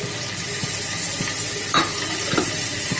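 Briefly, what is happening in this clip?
Paneer cubes frying in hot ghee in a nonstick pan, a steady sizzling hiss, with three sharp taps as more cubes are dropped in by hand.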